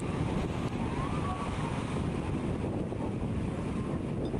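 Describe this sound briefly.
Ocean surf breaking and washing, with wind noise on the microphone.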